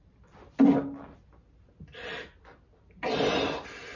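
A man breathing hard between sets of a weight exercise. There is a sharp, loud huff about a second in, a short breath at about two seconds, and a longer exhale from about three seconds.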